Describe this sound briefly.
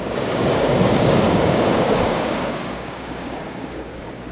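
A single wave breaking and washing up the beach.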